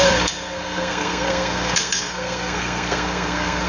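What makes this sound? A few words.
robot mechanism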